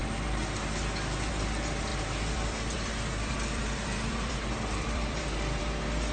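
Tractor engine running steadily under load, pulling a disk harrow through rough ground.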